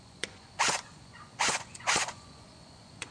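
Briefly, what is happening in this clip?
Colt M4A1 airsoft electric gun (AEG) firing single semi-automatic shots, each a short sharp crack.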